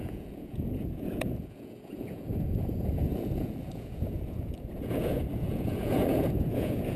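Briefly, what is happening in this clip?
Wind rushing over the microphone of a camera worn by a downhill skier, mixed with skis scraping over packed snow. The rushing swells and eases with each turn, and a few sharp clicks come through.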